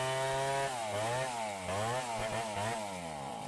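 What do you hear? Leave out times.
Stihl 070 two-stroke chainsaw ripping lengthwise along a log in a freehand milling cut.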